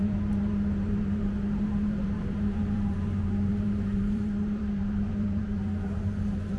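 A machine's steady low hum that holds one pitch without change, over a steady wash of background noise.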